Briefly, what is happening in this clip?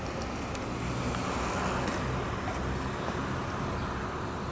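Steady low vehicle rumble with an even hiss over it.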